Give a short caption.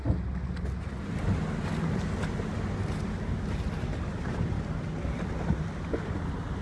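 Canal water lapping and splashing around a moving gondola, with wind buffeting the microphone and a steady low rumble of motorboat traffic.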